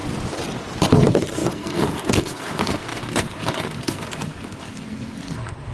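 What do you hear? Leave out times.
Footsteps crunching through dry, fallen palm fronds, with irregular crackles and rustling as the fronds are trodden on and pushed aside.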